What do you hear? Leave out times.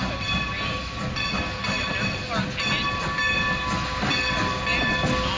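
Steam locomotive and its passenger coaches rolling slowly into the station, growing louder as they near.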